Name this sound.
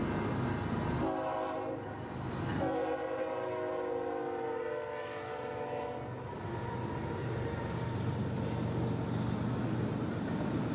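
freight train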